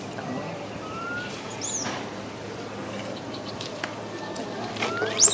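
Infant macaque squealing: two short, very high-pitched cries that rise and fall, the second louder and near the end. It is a distressed baby's cry wanting its mother.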